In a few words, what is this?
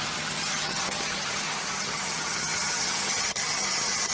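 sawmill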